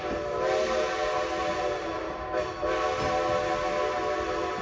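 Steam locomotive's whistle blowing one long, steady blast that stops near the end, sounded for the crossing ahead, over the low rumble of the train rolling along.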